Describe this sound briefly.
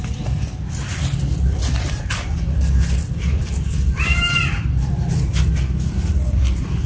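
Footsteps on a dirt path and a plastic bag of oranges rustling, over a steady low rumble.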